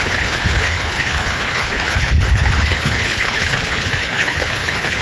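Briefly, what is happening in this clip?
Steady rain falling into puddles on wet pavement, an even hiss of countless small drops.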